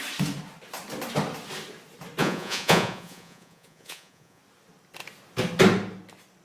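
Wooden cubby shelving being knocked and bumped about: half a dozen loud, sudden knocks and bangs, each ringing briefly in a small room, with a quieter spell before a final loud bang about five and a half seconds in.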